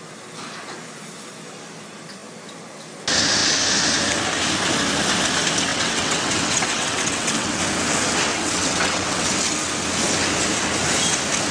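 Demolition noise: fainter machine and site noise at first, then about three seconds in, a sudden jump to loud, steady crunching and rumbling as a long-reach excavator's crusher jaws break up a concrete building and rubble comes down.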